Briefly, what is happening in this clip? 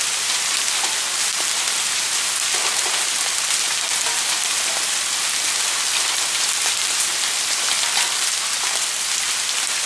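Steady, even rain-like hiss with faint scattered ticks and crackles.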